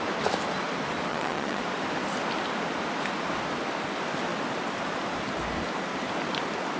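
Steady rushing of a mountain stream running over rocks and gravel riffles.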